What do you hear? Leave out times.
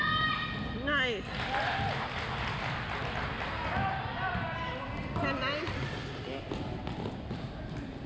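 A basketball bouncing on a hardwood gym floor during play, with shouting voices from players and the sideline over the general noise of a busy gym.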